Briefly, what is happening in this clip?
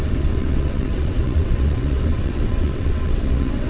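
Steady low rumble inside a Metrolink commuter train coach as the train rolls slowly into a station and comes nearly to a stop.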